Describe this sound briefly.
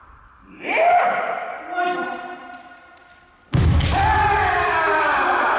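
Kendo kiai, long drawn-out shouts ringing through a large gymnasium.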